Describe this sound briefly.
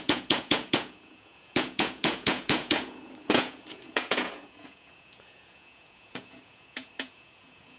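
Small mallet tapping a pin punch to drive a hardened quarter-inch dowel pin out of a collet closer's locking dog; the pin is a worn pivot pin. A few single metallic taps.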